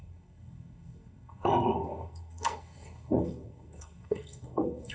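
People sipping a spirit: a handful of short, wet sips and mouth sounds, starting about one and a half seconds in after near silence.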